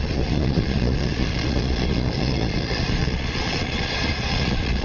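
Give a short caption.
Locomotive-hauled passenger coaches rolling past close by.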